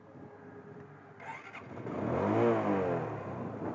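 TVS Apache RTR 160 motorcycle's single-cylinder engine starting about one and a half seconds in and revving once, its pitch rising to a peak and falling back.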